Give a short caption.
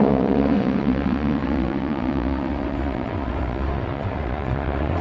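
Four North American AT-6 Texans' Pratt & Whitney R-1340 radial engines droning together in formation flight, the pitch sliding down and up as they pass.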